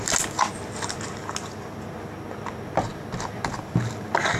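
Soft homemade glue slime being pressed and pulled by hand, giving short sticky clicks and squelches: a few just after the start, one about three seconds in, and a quick cluster near the end.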